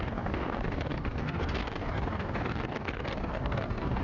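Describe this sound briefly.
Steady rush of airflow buffeting the microphone of the onboard camera on a Talon FPV model plane in flight.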